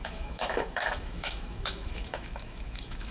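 Knife cracking and prying open snail shells over a bowl of snails: a run of irregular sharp clicks and cracks, the loudest about half a second in.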